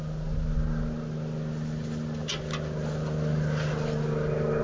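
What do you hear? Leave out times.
A steady engine hum.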